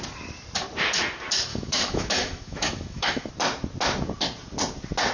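A hammer striking on the new timber roof joists, a steady run of about a dozen blows at roughly two and a half a second.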